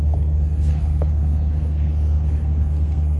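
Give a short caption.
A steady low hum, unchanging throughout, with a few faint ticks over it.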